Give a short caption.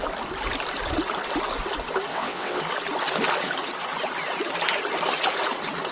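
Shallow creek water running steadily over a stony riffle.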